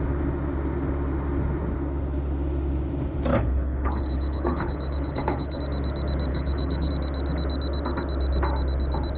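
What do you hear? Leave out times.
Excavator engine running steadily while its bucket scrapes and knocks through dirt, with a few sharp clanks.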